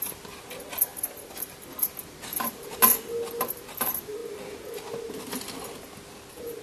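Thin plastic drink bottles being handled as rice bait is pressed into them to make fish traps: irregular clicks, taps and crackles of the plastic, busiest in the middle.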